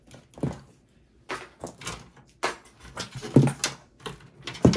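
Cables and plastic connectors being handled inside a steel desktop PC case: irregular clicks, knocks and rustles, the loudest a little past three and a half seconds and again near the end.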